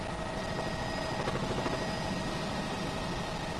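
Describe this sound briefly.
Helicopter in flight heard from inside the cabin: a loud, steady rotor and engine drone with a constant whine.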